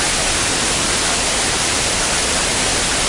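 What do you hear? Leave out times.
Steady, unchanging pink noise, an even hiss across all pitches: the masking noise of a subliminal affirmation recording, with any affirmations buried too low to be heard as words.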